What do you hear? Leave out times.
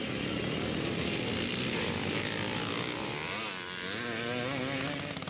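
Vintage twinshock motocross bikes racing, their engines revving up and down continuously, the pitch rising and falling again and again as they accelerate, shift and pass.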